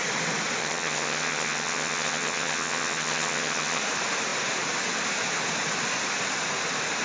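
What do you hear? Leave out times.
Water pouring steadily over a low river dam spillway, an even rushing sound that holds without change.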